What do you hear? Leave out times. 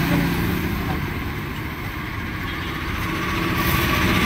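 Road traffic: vehicles running past.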